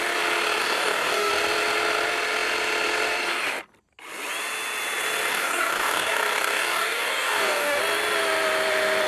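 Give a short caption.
DeWalt DCCS677 60V brushless battery chainsaw with a 20-inch bar cutting through a log: a steady electric motor whine with chain and wood noise, its pitch dipping briefly under pressure but never stalling. Its single-speed trigger keeps the motor at one speed.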